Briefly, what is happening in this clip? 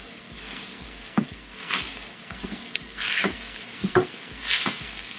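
Chopped kale, rice and tomato sizzling in the hot stainless steel inner pot of an Instant Pot on its sauté setting.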